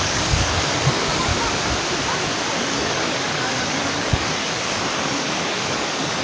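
Steady rushing hiss of falling water from a waterfall.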